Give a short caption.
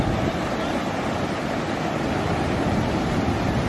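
Ocean surf breaking and washing through the shallows, a steady loud rush of noise.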